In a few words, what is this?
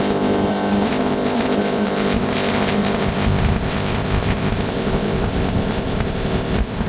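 drone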